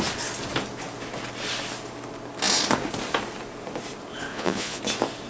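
Clothing rustle and a few soft knocks and clicks as a man climbs down off a padded chiropractic adjustment table and moves about, with one longer rustle a little before the middle, over a steady low hum.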